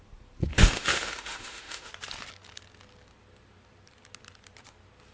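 A sheet of paper being crumpled by hand: a sharp rustle about half a second in, then crinkling that fades out, followed by a few faint ticks.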